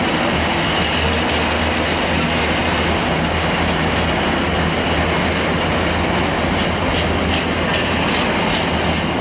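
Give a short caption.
A freight train of empty container flat wagons rolls past, its wheels clicking over the rail joints with some wheel squeal, over a steady low diesel hum.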